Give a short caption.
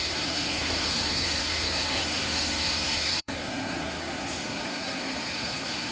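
Steady mechanical hum and hiss of brewery plant machinery, with a low drone and a high whine.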